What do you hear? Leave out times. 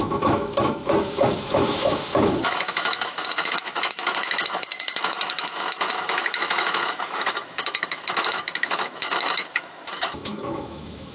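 Slotted plastic spatula tapping and scraping rapidly against a cast iron skillet as raw ground beef is chopped up in it, over the sizzle of the meat starting to brown.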